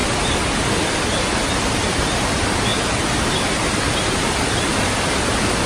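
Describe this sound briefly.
A river cascading over stepped rock ledges in a small waterfall, giving a steady, even rushing of water.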